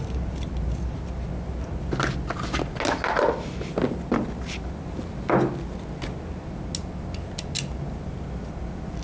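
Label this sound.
cleaning tools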